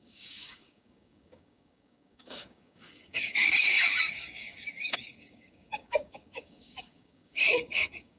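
A person laughing in two loud, wheezy bursts about four seconds apart, with short squeaky breaths between.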